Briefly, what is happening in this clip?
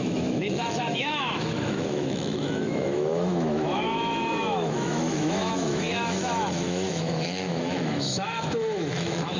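Several dirt bike engines racing on a motocross track, revving up and down as the bikes pass.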